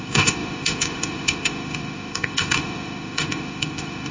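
Computer keyboard being typed on: an irregular run of quick key clicks, the first and loudest about a third of a second in.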